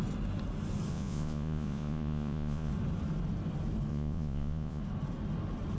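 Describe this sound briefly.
Steady low rumble of road and engine noise inside a moving car's cabin.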